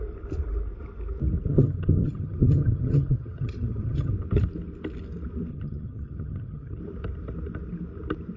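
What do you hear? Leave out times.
Mountain stream heard underwater through a GoPro's waterproof housing: a muffled, steady rush of current with many sharp ticks and knocks.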